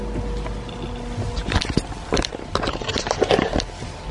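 Handling noise: a quick run of small sharp clicks and taps lasting about two seconds, starting near the middle, as the phone is handled and glasses are put on.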